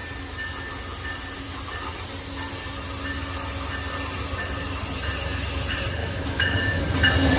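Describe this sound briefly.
Passenger train approaching on the rails.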